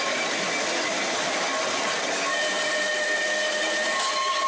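Manx Electric Railway car rolling slowly past on narrow-gauge track: a steady rumble and rush of wheels on rail, with several thin high squealing tones from the wheels. The squeal grows stronger from about halfway and is loudest near the end.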